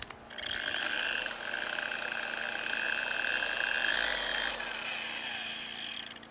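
Harbor Freight 7.5-amp variable-speed polisher's electric motor running with a high whine, its pitch lifting a little partway through, then winding down near the end.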